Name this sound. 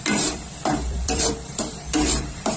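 stirring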